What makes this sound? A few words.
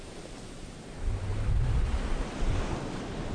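ocean waves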